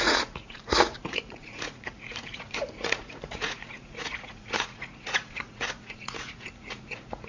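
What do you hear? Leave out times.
Close-miked eating.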